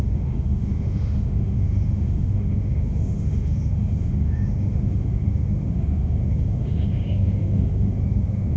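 Steady low outdoor hum with a few faint bird chirps.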